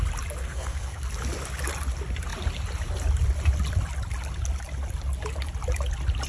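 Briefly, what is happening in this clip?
Small waves lapping and trickling against a rocky shoreline.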